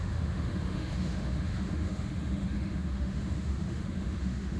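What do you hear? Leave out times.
BNSF mixed freight train rolling past, a steady low rumble that runs without a break.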